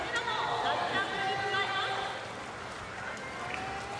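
Orcas calling: a run of pitched, wavering calls with gliding notes through the first half, then a fainter single call that rises and falls near the end.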